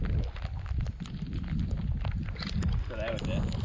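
Wind buffeting the microphone, a steady low rumble, with scattered small clicks over it and a brief faint voice about three seconds in.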